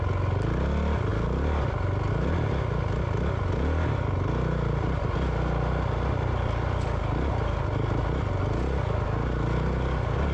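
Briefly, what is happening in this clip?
A vehicle engine running continuously, its speed rising and falling.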